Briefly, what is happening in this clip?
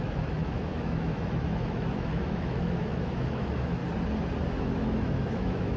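Steady low rumble and hiss of background noise with a faint even hum underneath, unchanging throughout.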